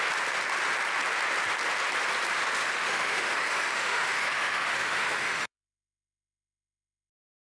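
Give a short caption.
Audience applauding, steady and sustained.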